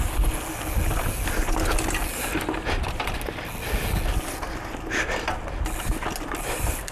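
Mountain bike riding along a dirt trail: drivetrain and frame clicking and rattling over bumps, with irregular knocks and a low rumble from the wheels on the rough ground.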